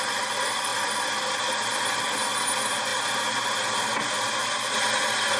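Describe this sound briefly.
Turin DF83V single-dose grinder, its DC brushless motor driving 83 mm flat burrs, grinding coffee beans fed into it while already running: a steady motor whine over the grinding noise, with no stalling or overloading of the motor.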